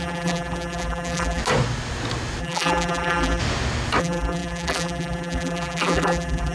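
Hand rivet gun squeezed in repeated strokes to pull a mandrel and roll the rivet of a snap fastener, giving a series of sharp metallic clicks about once a second. The loudest click comes about two and a half seconds in.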